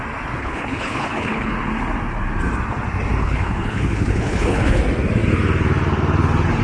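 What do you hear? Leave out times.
Road traffic going by, cars passing one after another.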